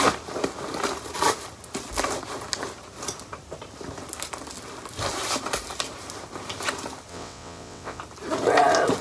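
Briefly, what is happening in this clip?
Rustling and crinkling with scattered light knocks and clicks, from a fabric backpack being handled and a plastic binder and school things being packed into it.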